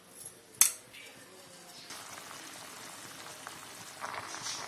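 Water boiling hard in a steel pot of cut drumstick (moringa) pods, a crackly bubbling that starts about one and a half seconds in and grows louder near the end. A single sharp clink comes about half a second in, as the salting spoon meets the pot.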